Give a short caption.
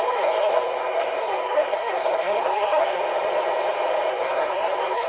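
Two-way radio receiver: a quick rising three-note beep.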